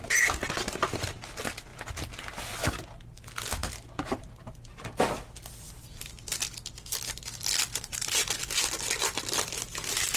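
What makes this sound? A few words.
card pack wrapper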